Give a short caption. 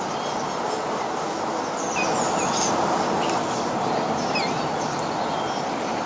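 Outdoor wetland ambience.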